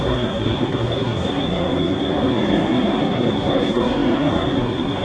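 Steady rumbling background noise with a constant high-pitched whine running through it.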